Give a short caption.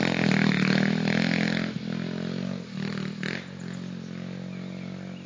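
Mini dirt bike engine running with its pitch rising and falling as the rider works the throttle.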